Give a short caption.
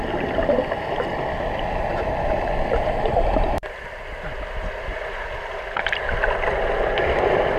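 Muffled rushing and gurgling of pool water heard underwater, with air bubbles from a swimmer breathing out.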